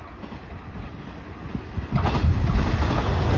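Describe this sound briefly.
Hanshin 1000 series electric train passing at speed, its wheels clattering in a regular rhythm over the rail joints.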